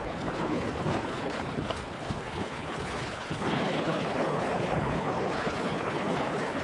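River rapids rushing and churning around a drift boat as it runs through whitewater, with wind buffeting the microphone. The rush grows louder about three and a half seconds in.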